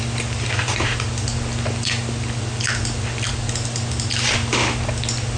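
A person chewing a mouthful of soft fresh-cream sponge cake close to the microphone: faint, scattered wet mouth clicks and smacks, over a steady low hum.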